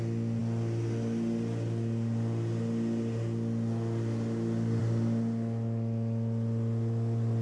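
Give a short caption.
Twin-engine propeller aircraft droning steadily from inside the cabin, with a slow wavering pulse in its tone.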